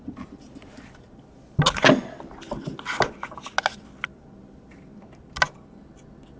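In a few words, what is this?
tool handling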